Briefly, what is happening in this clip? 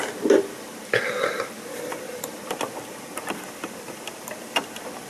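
A model railway tank wagon being handled by hand on the track: irregular small clicks and knocks of plastic wagon parts, wheels and couplings.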